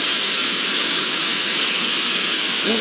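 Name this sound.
lynx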